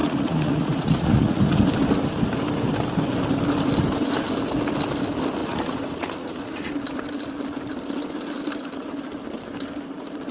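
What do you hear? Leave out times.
Mountain bike being ridden over a rough trail: continuous tyre rumble and wind noise on the action camera's microphone.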